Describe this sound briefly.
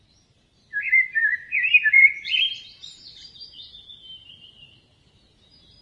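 Birdsong: a songbird singing in bouts of rapid, jumping chirps and warbles, with short silent pauses between the bouts.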